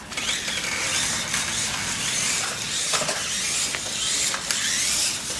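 Remote-control rock-crawler toy truck's small electric motors and gearboxes whirring as it drives, the whine rising and falling as the throttle changes, with a few clicks.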